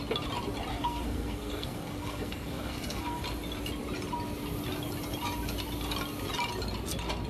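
Revolving coffee-roaster display drum turning, with coffee tumbling inside: a soft, tinkling, chime-like patter of many small clicks. A faint short tone recurs about once a second.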